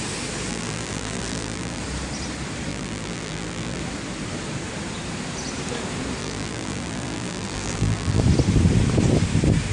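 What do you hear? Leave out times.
Open-air street ambience with a steady hiss.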